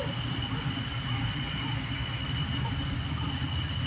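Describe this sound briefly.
Night insects, crickets among them, keeping up several steady high trills at different pitches, with rapid short chirps repeating over them. A steady low rumble runs underneath.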